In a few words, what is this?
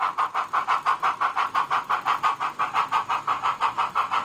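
model locomotive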